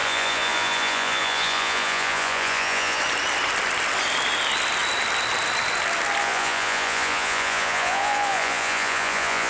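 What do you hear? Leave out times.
Large crowd applauding steadily and loudly, with a few brief high-pitched calls rising above the clapping.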